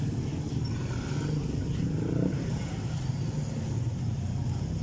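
Street traffic: motorcycle and car engines running close by, a steady low rumble.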